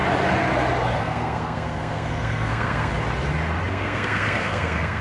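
Road traffic passing: a vehicle engine's low steady hum, with road noise that swells and fades twice.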